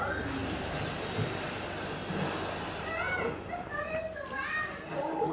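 Children's voices, talking and playing, with a steady rushing noise from about half a second in to about three seconds in.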